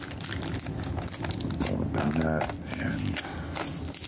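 Crinkling and rustling of a taped mailing envelope being handled and turned over in gloved hands, with irregular small crackles throughout.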